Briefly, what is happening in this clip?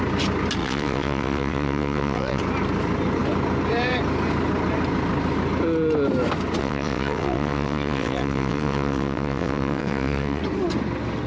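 Scallop shells clacking against each other and against a metal measuring gauge as they are counted into a box, in scattered sharp knocks. Under them runs a steady boat engine hum, with muffled voices.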